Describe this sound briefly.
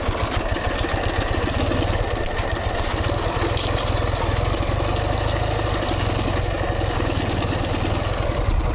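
Ural Tourist sidecar motorcycle's flat-twin engine running steadily as the bike rides slowly over rough grassy ground.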